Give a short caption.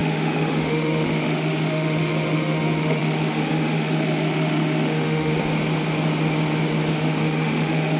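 Steady mechanical drone: a constant low hum with overtones above it over an even hiss, unchanging throughout.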